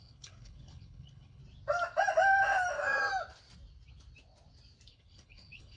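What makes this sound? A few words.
rooster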